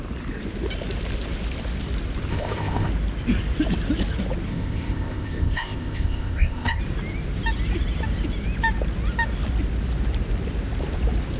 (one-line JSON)
{"title": "Burgess Park, Picton St, London, Greater London, UK - Life by the Burgess Pond", "date": "2013-01-20 13:30:00", "description": "Stereo recording with a Zoom h4n by the Burgess Pond during snowy conditions.", "latitude": "51.49", "longitude": "-0.08", "altitude": "2", "timezone": "Europe/London"}